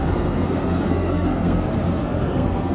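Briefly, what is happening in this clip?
Kartar 4000 combine harvester running at close range while cutting paddy: a steady low engine hum under a dense rushing mechanical noise.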